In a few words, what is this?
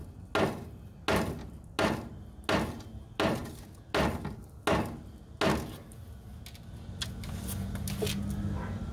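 mallet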